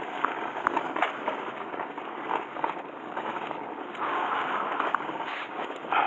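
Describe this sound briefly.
Rattling, rolling noise of moving quickly downhill over cracked, patched asphalt, with a steady rush of wind and road noise and scattered sharp clicks and knocks.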